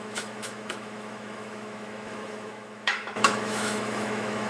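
A few light kitchen-knife chops on a bamboo cutting board finishing off sliced green onions. About three seconds in comes a knock, then a rubbing, sliding sound as the chopped onions are swept together by hand on the wooden board. A microwave oven hums steadily underneath.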